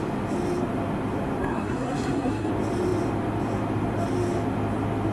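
Cabin of a Tobu 500 series Revaty electric train standing at a station: a steady low equipment hum with soft, intermittent hisses. Near the end comes one short, sharper hiss, like a release of compressed air.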